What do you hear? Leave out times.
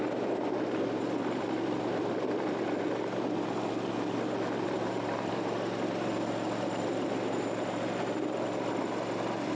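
Ride-on miniature railway locomotive running steadily along snowy track, a continuous even motor and running noise with no change in pace.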